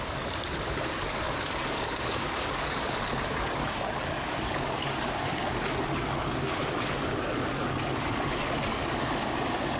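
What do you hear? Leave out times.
Steady rushing of flowing water, as of a stream, with its texture changing abruptly a few times.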